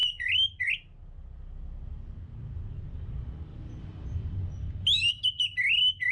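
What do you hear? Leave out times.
Orange-headed thrush (anis merah) singing.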